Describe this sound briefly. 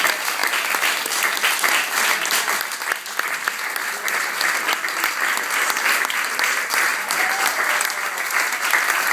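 Audience applauding, dense clapping throughout.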